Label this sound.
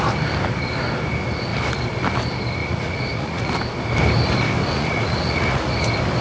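cricket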